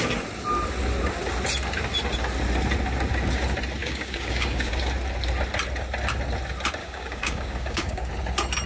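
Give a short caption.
Heavy diesel earthmoving machinery running under load.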